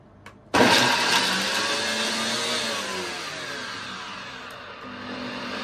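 Electric mixer grinder switched on a little over half a second in, after a few faint clicks, then running continuously as it grinds fresh henna leaves into a wet paste. It is loudest at the start, and its pitch sags and then climbs again as the load of leaves shifts in the jar.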